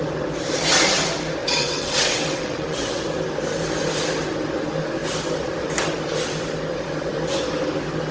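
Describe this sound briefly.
Steady hum of factory machinery, broken by intermittent clatters and scrapes of cut 1.6 mm sheet-metal pieces being handled and stacked by hand.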